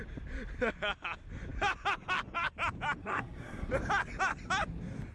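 A person laughing hard in runs of short rapid bursts, over a low rumble of wind on the phone's microphone.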